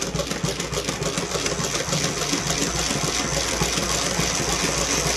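Vintage Cornely L chainstitch embroidery machine running steadily, its needle mechanism clattering in a rapid, even rhythm as it couches thick fuzzy yarn in a three-thread chainstitch.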